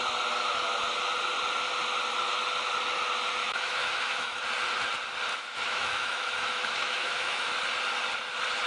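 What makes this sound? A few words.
machine noise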